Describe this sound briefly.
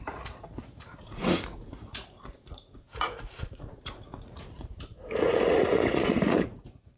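A man slurping spicy ramen broth.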